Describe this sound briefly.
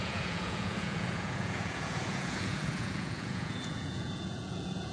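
Street traffic: a steady engine rumble.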